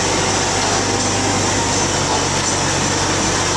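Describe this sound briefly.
Forklift engine running steadily while it carries a hanging engine, a constant low hum with a hiss over it.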